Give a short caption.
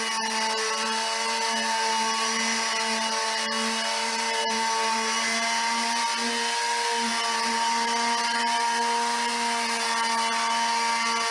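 Electric palm sander running steadily with a constant motor hum while it is worked over a painted cabinet door.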